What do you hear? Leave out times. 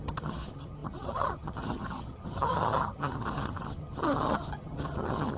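A sleeping duckling snoring.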